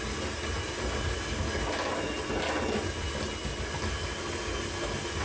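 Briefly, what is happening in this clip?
Handheld electric mixer with dough hooks running steadily with a constant whine as it kneads minced meat in a plastic bowl, with a few louder knocks along the way.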